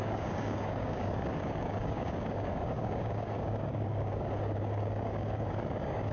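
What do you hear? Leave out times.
Onboard sound of a Caterham Seven 360 at speed on a race track: engine note under load and wind rushing over the open cockpit, loud and steady, with the low drone swelling and easing as the car goes through the bends.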